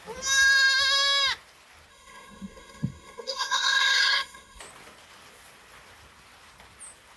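A goat bleats twice, each call about a second long with a slight rise at the start and then held, a couple of seconds apart.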